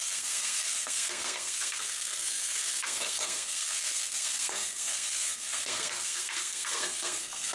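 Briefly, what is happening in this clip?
Fried rice sizzling in a nonstick wok while a wooden spatula stirs and tosses it: a steady hiss of frying broken by many quick scrapes and knocks of the spatula against the pan.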